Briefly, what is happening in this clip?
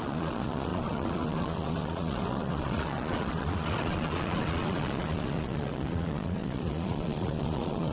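Ocean surf breaking and washing up a sand beach, with wind rumbling on the microphone.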